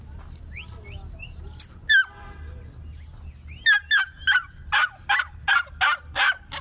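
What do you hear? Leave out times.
Young Alabai (Central Asian Shepherd) dog barking.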